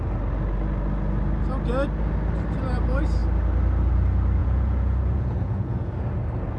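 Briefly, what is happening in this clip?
Inside a semi-truck cab while driving: the diesel engine's steady low drone with road noise.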